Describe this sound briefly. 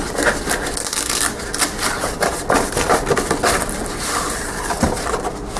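Wrapping paper rustling and crinkling as hands unfold it from a gift-wrapped box.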